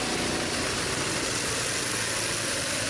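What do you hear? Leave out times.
Go-kart's small petrol engine running steadily as the kart drives close past.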